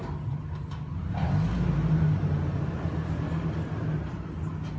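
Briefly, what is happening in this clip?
The dumpster lift's hydraulic pump motor on a pickup truck whines steadily as it works the lift arms.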